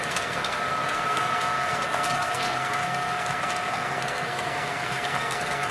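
Model train of double-stack container cars rolling past on the layout's track: a steady running rattle with faint light clicking of the wheels over the rails, under a steady high hum.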